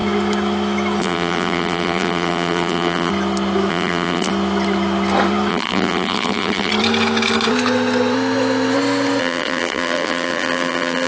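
Plastic shrink wrap on a CD jewel case being handled and peeled off, with scattered crinkles and sharp snaps, the loudest snap about ten seconds in, over a faint steady hum.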